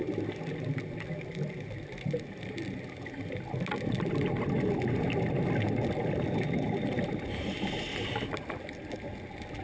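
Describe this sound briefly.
A scuba diver breathes through a regulator underwater, heard muffled through a GoPro dive housing.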